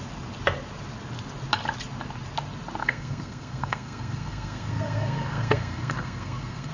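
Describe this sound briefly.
Low sizzle of food frying in a karahi while chopped tomatoes go in and a wooden spatula knocks and scrapes against the pan and a glass bowl. The spatula makes a string of sharp clicks.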